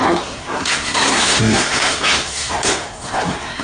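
Great Dane panting close by: a run of short noisy breaths, with a brief low voice sound about one and a half seconds in.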